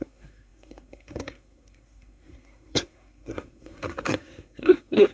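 A kitten scrambling over a pillow and bedding: scattered light scratches and rustles, then crunchy rustles that grow louder, the loudest two close together near the end.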